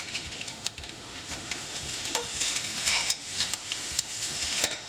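Dried chilies (ancho, pasilla and morita) sizzling as they are laid into hot oil in an enamelled skillet, with repeated short clicks of metal tongs against the pan as they are placed and turned.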